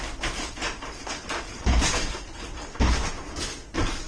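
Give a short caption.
Repeated strikes landing on a hanging heavy punching bag.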